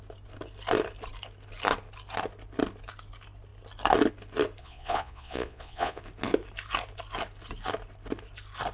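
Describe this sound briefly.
Hard ice being bitten and chewed close up: a run of sharp, irregular crunches and cracks.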